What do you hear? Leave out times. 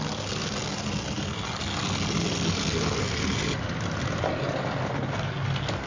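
Battery-powered toy buses and cars running along plastic track sets.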